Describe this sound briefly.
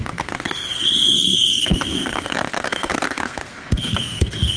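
Aerial fireworks bursting overhead: a rapid, irregular series of bangs and crackles. Repeated short, high whistles, each falling slightly in pitch, sound between and over the bangs.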